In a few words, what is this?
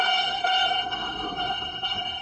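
level crossing bell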